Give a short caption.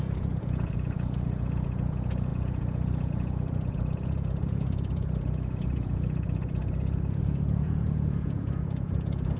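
Car engine idling steadily, heard from inside the car's cabin.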